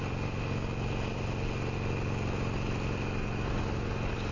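Cruiser motorcycle engine running at a steady cruise, with wind and road noise, heard from the rider's on-board camera. The engine note holds steady throughout, with a thin high whine underneath.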